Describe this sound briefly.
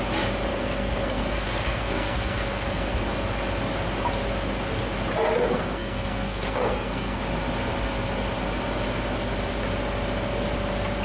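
Clear plastic fish tanks and a lid clattering as they are handled, with a few short knocks.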